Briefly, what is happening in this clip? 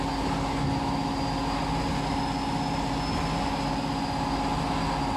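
Steady machine hum from an idling CO2 laser engraving machine and its fans, with a constant low tone and a thin high whine that wavers slightly.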